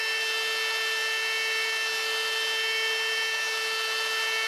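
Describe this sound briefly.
Handheld wood router's electric motor running steadily at full speed with a high whine, its small pointed bit plunged into the wooden sign to cut small dots.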